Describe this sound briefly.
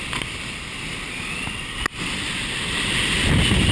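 Typhoon wind and rain blowing, a steady rushing noise.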